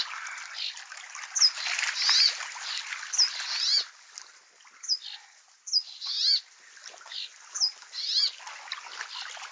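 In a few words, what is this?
bird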